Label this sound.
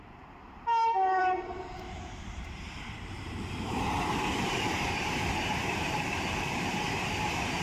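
train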